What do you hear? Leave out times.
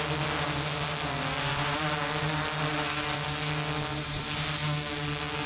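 Hobby multirotor drone's electric motors and propellers running with a steady buzz, heard from its on-board camera; the pitch shifts slightly as it hovers.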